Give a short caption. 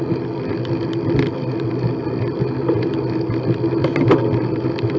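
Bicycle ridden hard on a concrete path: a steady rush of tyre, wind and frame noise that grows a little louder as the speed builds, with sharp knocks now and then as the wheels cross pavement cracks and joints.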